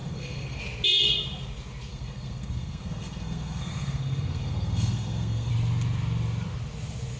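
Motor vehicle engine rumbling past, swelling and then easing off, with one short horn toot about a second in.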